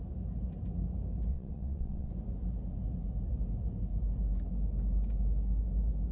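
Steady low cabin rumble of a jet airliner moving along the ground, growing slightly louder in the second half, with a few faint rattles.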